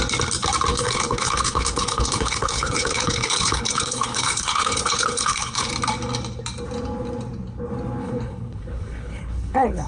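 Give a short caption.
A straw stirring a powdered greens drink into water in a tall drinking glass.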